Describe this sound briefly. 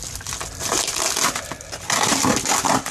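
Plastic poly mailer crinkling in several bursts as it is handled and opened.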